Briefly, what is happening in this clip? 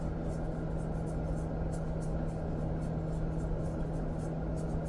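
Fingers scratching and rubbing a Jindo dog's fur during a massage: a faint, irregular scratchy rustle. Under it runs a steady low hum.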